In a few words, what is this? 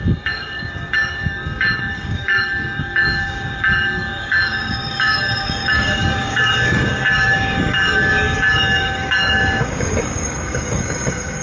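train bell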